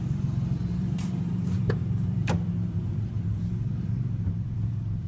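Ford Ranger's V6 with a straight-pipe exhaust idling steadily, with a few sharp clicks over it.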